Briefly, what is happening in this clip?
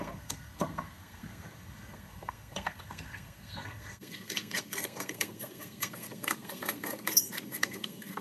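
Small clicks and taps of hands handling a black AN bulkhead fitting and its nut against a fuel tank as the fitting is set into the tank's port. Scattered taps give way to a quick run of small clicks.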